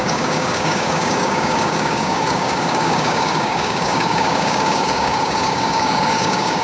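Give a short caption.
Hot rolling mill for rebar running: a loud, steady mechanical din of roll stands, drive spindles and electric motors, with a steady whine over it.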